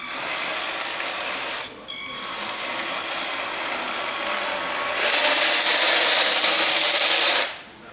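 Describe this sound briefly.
The small electric motors and gear drives of an H0-scale battery-powered rail car (two NWSL Stanton drives) running along the track under remote throttle. At the slower settings there is a steady high whine.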